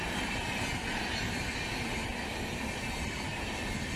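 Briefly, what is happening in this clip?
Express train behind a WAP7 electric locomotive passing close at speed: a steady, loud rush of coach wheels on the rails.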